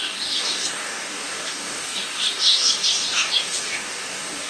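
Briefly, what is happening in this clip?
Small songbirds calling.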